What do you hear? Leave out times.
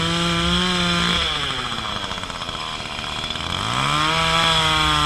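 Chainsaw running at high revs, bucking a felled tree trunk into log rounds, its pitch wavering under the load of the cut.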